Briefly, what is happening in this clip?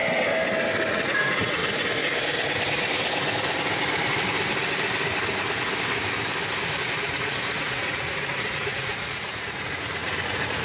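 Model train sound system blowing a chime whistle.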